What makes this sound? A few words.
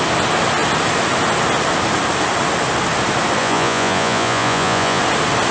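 rain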